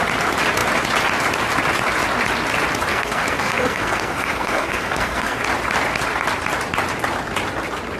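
Audience applauding, a dense, steady patter of many hands clapping that thins out and dies away over the last two seconds.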